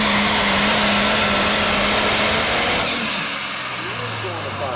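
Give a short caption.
Super stock pulling tractor's turbocharged diesel engine running at the starting line at steady revs, with a thin whine that climbs slowly in pitch.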